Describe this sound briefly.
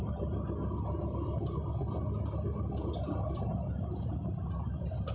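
Steady low rumble of a vehicle's engine and tyres on the road, heard from inside the cab while driving at speed, with occasional light clicks and rattles.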